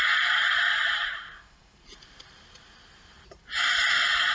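A woman's deep, noisy breaths through a wide-open mouth: a long rush of breath fades out about one and a half seconds in, and after a quiet pause a second one starts near the end.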